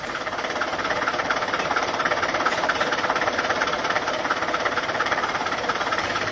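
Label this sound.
car engine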